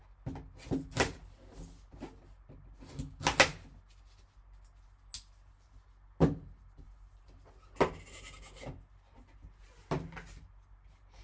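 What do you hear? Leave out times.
Cardboard trading-card box being handled and opened by gloved hands: a series of taps and knocks as the box is turned and the lid comes off.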